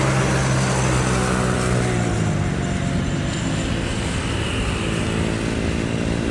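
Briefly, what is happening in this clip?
Aircraft on takeoff at full power.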